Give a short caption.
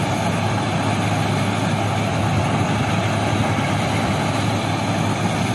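Railway ballast cleaning machine working on the track: its diesel engines and conveyors keep up a loud, steady mechanical din without a break.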